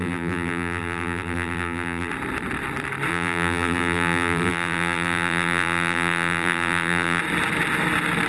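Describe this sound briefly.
Electric motors and propellers of a DJI Flame Wheel quadcopter, heard from its onboard camera.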